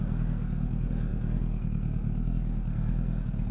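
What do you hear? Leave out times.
Honda CBR1000RR's inline-four engine pulling hard in one gear.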